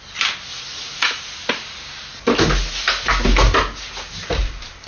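A person's eating and handling noises: a few short, sharp clicks, then about two seconds of louder rustling and bumping with deep thuds, and another sharp click near the end.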